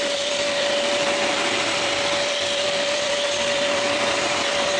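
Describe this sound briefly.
A cheap Harbor Freight angle grinder grinding concrete while a Craftsman shop vac draws through its dust shroud. The motor whine holds one steady pitch over an even hiss of air.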